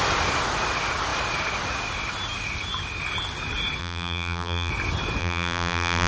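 Steady background hiss with a faint, regular series of short high chirps, about two a second.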